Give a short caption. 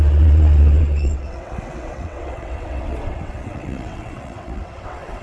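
Excavator's diesel engine and hydraulics working steadily.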